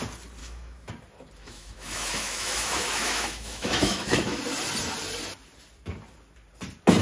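Objects being moved and handled: long stretches of rough scraping with scattered knocks, then a few lighter knocks and one loud knock near the end.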